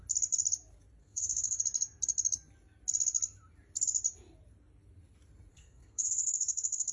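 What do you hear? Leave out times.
Red-headed kemade (kemade kepala merah) singing.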